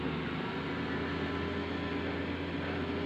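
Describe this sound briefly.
Rotary piling rig's diesel engine and hydraulics running steadily under load while the rig lifts its kelly bar and drilling tool out of a bored pile hole.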